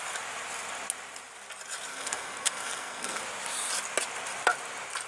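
Skewered meat sizzling over a charcoal grill: a steady hiss with scattered sharp crackles and pops.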